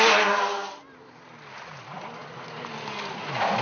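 A small rally car passes close at high revs with a loud, steady engine note. About a second in, this cuts abruptly to a quieter, more distant rally car whose engine revs drop and climb again several times, as with lifting off and gear changes.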